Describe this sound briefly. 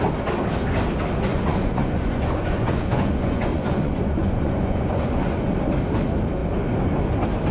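Agnibina Express passenger train of Bangladesh Railway running along the line, heard from inside a carriage: a loud, steady rumble of wheels and coaches with occasional clicks over the rail joints.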